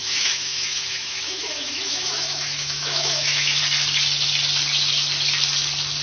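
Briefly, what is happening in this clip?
Potato and vegetable slices sizzling in oil in a grill pan on a gas stove, a steady hiss with a few light clicks as they are turned with a fork. A steady low hum runs underneath.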